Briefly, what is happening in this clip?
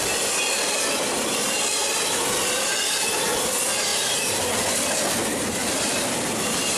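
Container well cars of a CSX intermodal freight train rolling past close by: a loud, steady rush of steel wheels on rail, with wavering tones and faint repeated clicks as the wheels pass over the rail joints.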